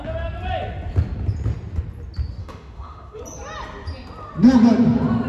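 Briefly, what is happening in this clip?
Basketball bouncing on a hardwood gym floor as players dribble, the knocks echoing in the large hall.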